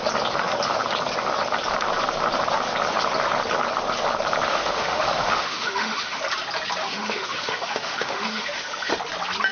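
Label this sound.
water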